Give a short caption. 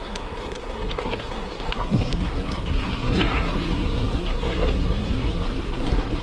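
Gravel bike riding over a gravel track.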